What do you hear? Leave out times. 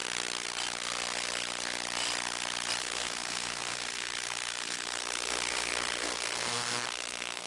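Simple tricopter's three Turnigy D2830/11 1000kv brushless motors with 8x3.8 props buzzing in flight, the pitch shifting slightly as the throttle changes.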